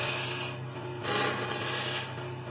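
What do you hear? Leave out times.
Wood lathe motor humming steadily while a chisel scrapes the spinning pine table leg in short, uneven bursts.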